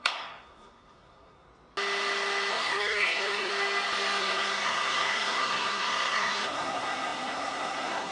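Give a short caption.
One sharp knock.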